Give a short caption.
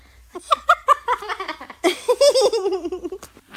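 Umbrella cockatoo laughing in a quick run of bouncing, giggle-like bursts, set off by fingernails scratching along a bedsheet.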